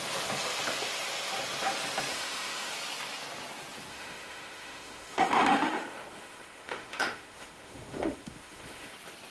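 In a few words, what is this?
frying food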